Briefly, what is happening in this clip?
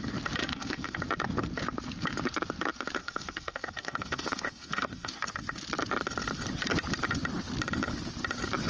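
Mountain bike descending a dry forest singletrack: tyres rolling over leaf litter, dirt and roots, with a continuous clatter of rattling from the bike over the bumps.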